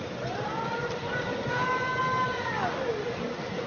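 A baby macaque gives one long, drawn-out call that rises, holds steady and then drops in pitch near the end.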